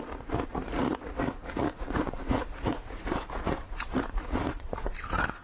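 Close-up crunching of ice being chewed, in rapid, irregular crunches several times a second.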